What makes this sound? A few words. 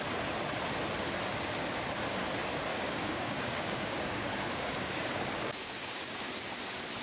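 stream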